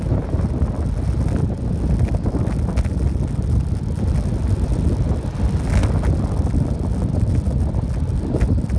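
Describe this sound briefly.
Wind buffeting the microphone during a fast downhill ride, over the rolling noise of a tyre on asphalt. Scattered light clicks and knocks run through it.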